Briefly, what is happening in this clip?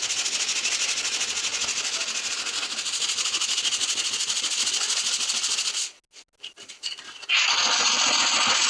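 Rusty steel handsaw blade being scrubbed by hand with an abrasive block and brush to clean off rust.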